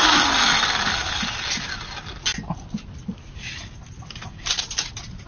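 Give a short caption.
Angle grinder with a cut-off disc cutting through galvanized steel pipe in long, steady runs.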